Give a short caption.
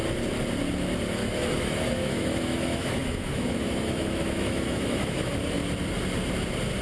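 BMW 540's V8 engine heard from inside the cabin while lapping a race track, its pitch climbing under acceleration and dropping again several times, over steady road and tyre noise.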